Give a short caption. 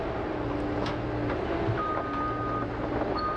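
Diesel engines of heavy construction machinery, excavators and trucks, running steadily.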